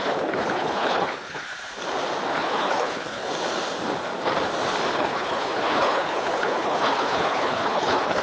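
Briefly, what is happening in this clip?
A snowboard scraping and chattering over firm groomed snow, mixed with wind buffeting the microphone.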